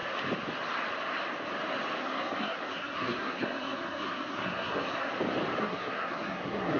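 Airbus H225 helicopter running on the ground with its rotor turning: a steady whine from the twin turboshaft engines over constant rotor noise.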